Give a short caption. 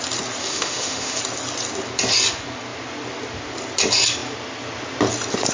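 Steel ladle beating thin dosa batter in a glass bowl: a steady stirring and slopping.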